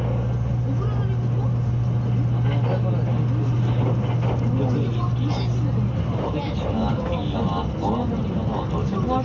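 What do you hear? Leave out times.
Inside a JR West 681 series electric limited express train running at speed.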